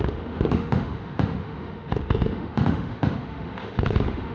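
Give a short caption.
Aerial fireworks shells bursting in quick, irregular succession.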